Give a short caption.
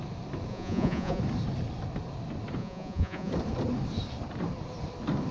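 Cat hydraulic excavator's diesel engine running steadily as it works its bucket on an earth slope, with a few short knocks and scrapes.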